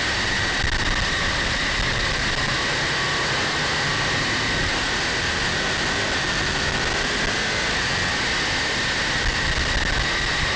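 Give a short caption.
Big-block Chevrolet V8 of a dirt modified race car running hard at racing speed, heard onboard. It is loud and steady, a dense rushing engine noise with a constant high whine over it.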